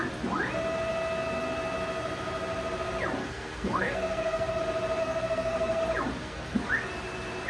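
Stepper motors of a ProLIGHT 1000 CNC mill jogging its axes: a whine that rises in pitch as each move speeds up, holds steady, then falls as the move stops. It repeats for several moves, the longer ones lasting two to three seconds.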